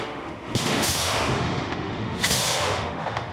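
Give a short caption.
Hand-lit fireworks shells firing from mortar tubes one after another.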